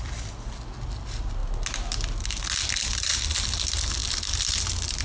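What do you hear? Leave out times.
Crisp baked yufka börek being pulled and broken apart by hand, its flaky pastry layers crackling and crunching.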